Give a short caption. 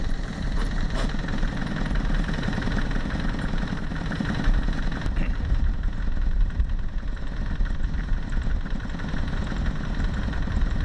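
Engine of a small farm vehicle running steadily with a dense low rumble.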